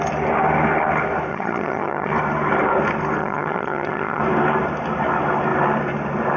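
An engine idling with a steady low hum, with irregular bits of rustling and knocking noise on top. The sound cuts out completely for a moment just after the start.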